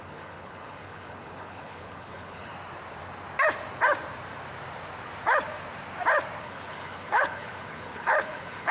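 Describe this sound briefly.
A dog barking: about fourteen short, sharp barks at uneven intervals, several in quick pairs.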